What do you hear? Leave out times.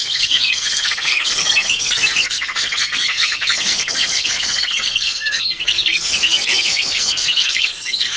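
Loud, dense chorus of many overlapping sooty-headed bulbul calls, chattering without a break.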